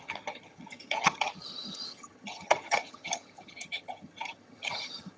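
Irregular light clicks and taps, a few a second, of small hard objects handled at a desk.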